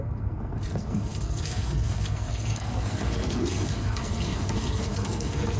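Gasoline pouring from a gas can spout into an empty IMS oversize crosslinked-polyethylene motorcycle fuel tank. It is a steady, splashing fill that starts about half a second in.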